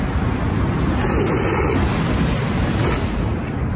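A person slurping noodles, one hissy slurp about a second in, with a sharp click near the end.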